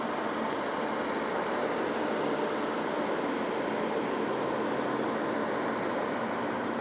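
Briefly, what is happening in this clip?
Steady city street noise of traffic passing on a multi-lane road.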